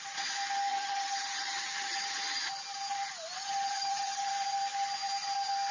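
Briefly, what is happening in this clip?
Handheld electric power tool running at high speed with a steady high-pitched whine, worked against a wheel.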